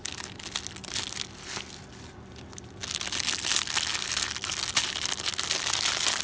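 Thin clear plastic jewelry bag crinkling as it is handled and worked open. It crackles lightly at first, then turns louder and denser about three seconds in.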